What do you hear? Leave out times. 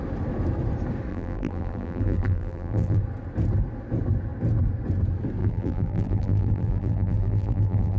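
Car cabin noise while driving: a steady low rumble of engine and tyres on the road.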